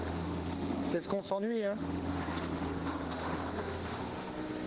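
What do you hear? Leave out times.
A vehicle engine running with a steady low hum.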